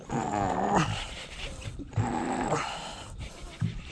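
A man groaning twice with effort as he reels in against a heavy fish on a jigging rod; the strain comes from the fish being very heavy.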